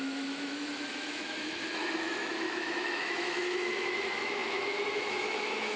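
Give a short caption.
Seibu 2000-series electric train pulling away from a station platform and accelerating past. A whine from its motors climbs steadily in pitch over the rumble of the wheels on the rails.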